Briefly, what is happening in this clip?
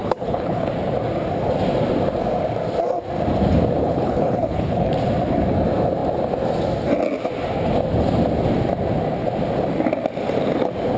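Skateboard wheels rolling and carving on a concrete pool bowl: a steady rolling noise that dips briefly now and then, with a few sharp knocks along the way.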